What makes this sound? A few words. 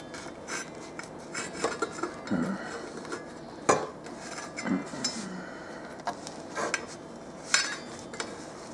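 fork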